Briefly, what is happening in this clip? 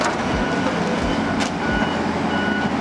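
Hydraulic excavator demolishing a masonry building: its diesel engine runs under load while the bucket breaks and crushes concrete walls, with repeated cracks and knocks of falling rubble.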